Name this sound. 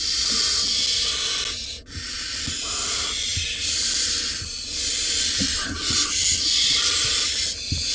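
barn owl chick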